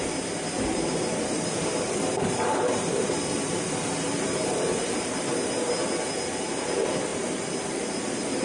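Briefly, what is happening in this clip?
Vacuum cleaner running steadily, with a steady high whine over its rushing noise. A few sharp knocks come through.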